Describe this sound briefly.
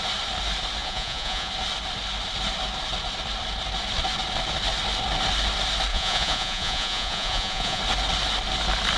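Motorcycle running at highway speed, its engine drone mixed with heavy wind rush on the microphone.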